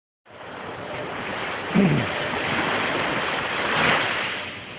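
Ocean surf washing on the beach as a steady rush that starts a moment in and swells as a wave comes in about four seconds in, with a short low bump about two seconds in.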